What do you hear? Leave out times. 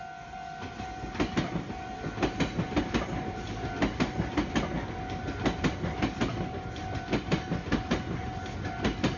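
Meitetsu electric commuter train passing.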